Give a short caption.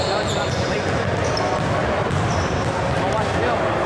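Basketball game sounds in a large, echoing gym: a ball bouncing on the hardwood court, mixed with players' and spectators' voices and scattered short high squeaks throughout.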